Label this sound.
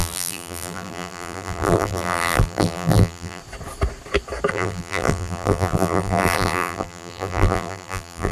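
handling noise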